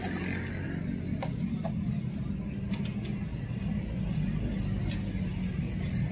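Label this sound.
mechanical drone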